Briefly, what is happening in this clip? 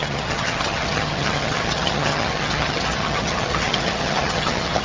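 Steady rain falling, with many small drops ticking on nearby surfaces.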